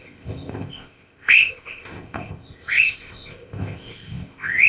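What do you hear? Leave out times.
Caged starlings (Javan pied and black-winged starlings) calling.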